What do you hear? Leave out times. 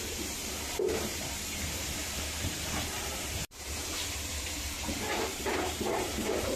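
Steady hiss that starts and stops abruptly with the cuts.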